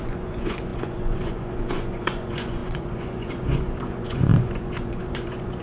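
Biting into and chewing a McDonald's apple pie: a scatter of small, sharp crunches from its crisp pastry crust.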